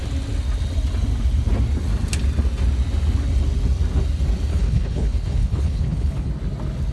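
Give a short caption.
2003 Aixam Mega Truck electric microcar pulling away and driving over a rough lane, heard from inside the cabin: a steady low rumble of tyres and running gear, with a couple of sharp knocks from bumps.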